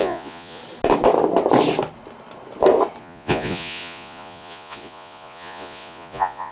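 Plastic toy maraca shaken and knocked about in short rattling bursts, the longest about a second in and another near three seconds, with a few single clicks later. A brief gliding squeal from the baby at the very start.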